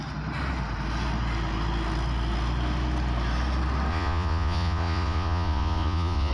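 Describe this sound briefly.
Hino dump truck driving slowly over a rough, rocky dirt haul road: a deep steady diesel engine drone with a noisy rumble of tyres on gravel.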